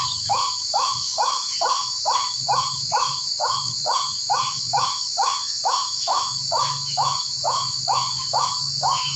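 White-breasted waterhen calling, a short harsh note falling in pitch, repeated steadily about three times a second. A steady high insect chorus runs behind it.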